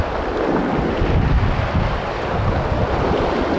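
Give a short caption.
Wind buffeting the microphone over the rushing hiss of water streaming along a sailing yacht's hull.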